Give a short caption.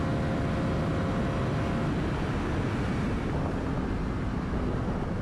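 Bajaj Pulsar NS400Z's 373cc single-cylinder engine heard from the saddle as the bike slows down from its top speed.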